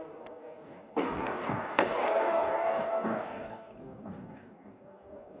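A single sharp knock of a tennis ball on an indoor court, ringing in the hall, about halfway through. Indistinct voices carry through the hall around it.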